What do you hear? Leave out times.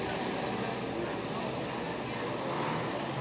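Street noise of many people talking together over a running motor vehicle engine.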